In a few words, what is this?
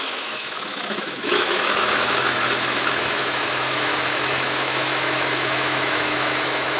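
jigsaw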